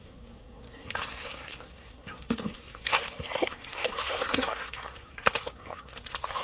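Hands sloshing and splashing in a shallow puddle of muddy water, groping through it for fish. The splashes come unevenly, starting about a second in and stopping just before the end.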